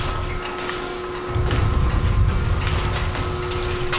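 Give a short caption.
Deep rumbling swells that rise and fade several times over a steady low hum.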